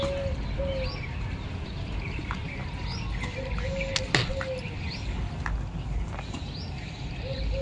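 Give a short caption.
Birds chirping.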